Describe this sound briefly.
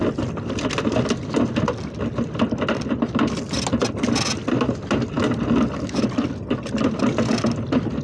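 Sea water sloshing and splashing against an outrigger boat's hull, with irregular knocks and clatter from the boat as a fishing line is hauled in by hand.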